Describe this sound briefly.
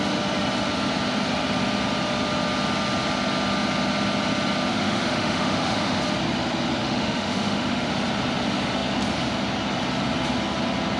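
Hyundai HX210AL excavator's diesel engine running steadily under load.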